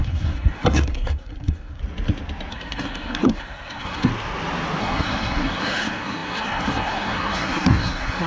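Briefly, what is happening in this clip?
Wind buffeting an action camera's microphone. The noise is rough and uneven.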